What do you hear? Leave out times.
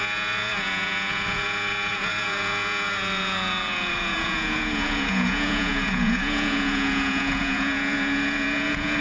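Onboard sound of a Yamaha YZF-R6 (5EB) four-cylinder race engine under hard use, with wind rush. The engine pitch climbs through the gears with short breaks at each shift.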